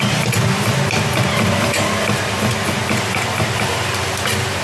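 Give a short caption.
Kitchen knife slicing a thin fried-egg crepe into fine shreds on a cutting board.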